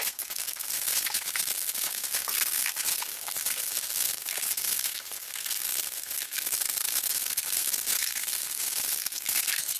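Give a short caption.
Plastic bags crinkling and tearing as galvanized steel carport fittings are unwrapped and pulled out of a cardboard box, with many sharp crackles and clicks throughout.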